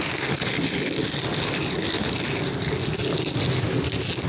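Close rustling and crinkling of a leafy camouflage jacket and handled gear as the hunter moves. It comes as a quick string of small scrapes and clicks, busiest in the first second and a half.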